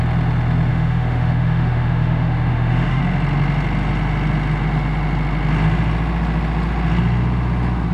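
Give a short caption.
Yanmar EF725T tractor's diesel engine running steadily under load while driving a mini round baler that is baling rice straw.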